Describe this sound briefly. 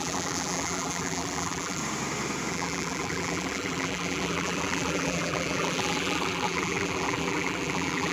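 Kubota KAR90 rice combine harvester running steadily, its engine and threshing machinery making a continuous hum, with rice grain pouring from its unloading auger.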